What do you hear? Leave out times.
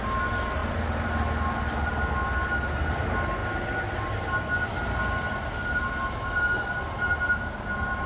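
Spartan ERV MetroStar fire trucks' diesel engines running as the rigs back into the station bays.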